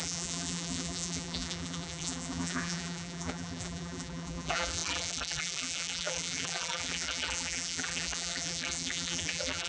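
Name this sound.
frying food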